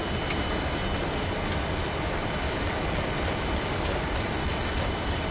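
Boeing 747-400F flight deck during the landing roll: a loud, steady, deep rumble of the jet decelerating down the runway, with faint clicks and a thin high tone above it.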